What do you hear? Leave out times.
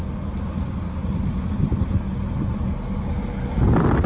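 Camping van driving, its engine and road noise heard from inside the cab as a steady low rumble.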